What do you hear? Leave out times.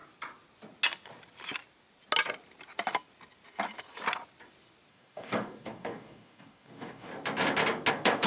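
Sheet-metal grille and trim of a 1966 Chevrolet Biscayne being pried and bent in place with a wooden stick and pliers.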